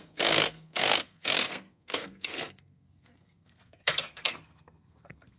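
Impact wrench hammering in short bursts, about two a second, on the 1¼-inch nut of a Jeep JL Wrangler's transfer case front output shaft flange, breaking the nut loose. After a pause it gives two or three more short bursts.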